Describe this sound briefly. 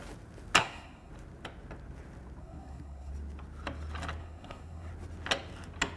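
Scattered sharp clicks and knocks of a plunge router being handled and its parallel fence adjusted on its guide rods, with the motor switched off.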